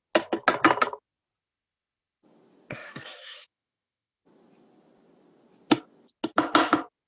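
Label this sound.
kitchen utensils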